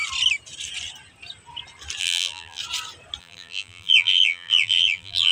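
Small birds chirping: runs of short, high chirps that slide down in pitch, loudest in a quick series near the end.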